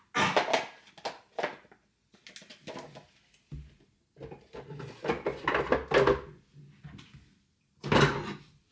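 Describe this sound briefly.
Clinks and knocks of ceramic and kitchenware on a countertop while filter coffee is made, some with a short ringing tone.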